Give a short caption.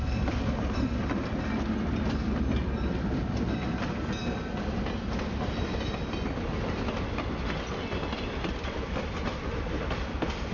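Monon DS-50 diesel switcher locomotive running as it hauls a caboose train past.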